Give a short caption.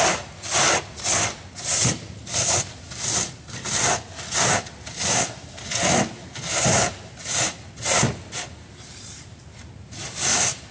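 Gloved hand rubbing dried mad-dog skullcap seed pods back and forth across a wooden-framed wire mesh screen, breaking the pods down to free the seeds.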